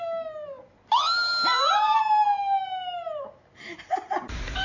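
Chihuahua howling: two long howls that rise and then slowly fall in pitch, the second lasting about two seconds.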